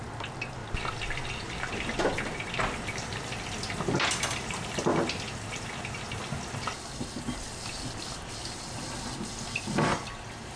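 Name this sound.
kitchen tap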